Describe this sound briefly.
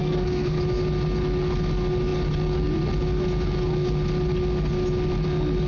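Cabin noise of an Airbus A319 taxiing: the jet engines' steady hum and whine, several held tones over a low rumble, heard from a seat over the wing.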